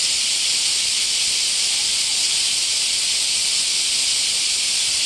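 Japanese cicadas (semi) calling in a dense chorus: a loud, steady, high-pitched buzz that never lets up.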